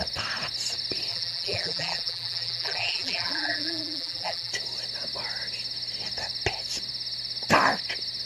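Crickets chirping in a steady, pulsing high trill, with scattered short knocks and thumps, the loudest about seven and a half seconds in.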